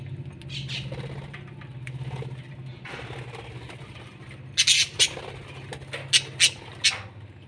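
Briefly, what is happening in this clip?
Small parrots, budgerigars and a lovebird, calling in an aviary.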